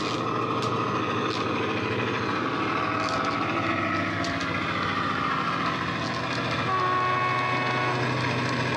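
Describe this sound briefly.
Class 68 diesel locomotive sound from a model's DCC sound decoder (JMC Class 68 sound file) played through an EM2 speaker: the engine runs and swells as the locomotive works.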